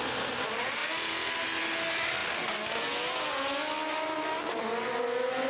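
Two drag-racing cars launch hard about half a second in and accelerate down the strip, one of them turbocharged. The engine pitch climbs through each gear and drops at the upshifts, about two and a half and four and a half seconds in.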